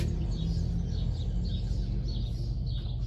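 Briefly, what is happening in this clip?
Birds chirping, many short quick high calls repeating over a low steady hum, with a couple of faint clicks.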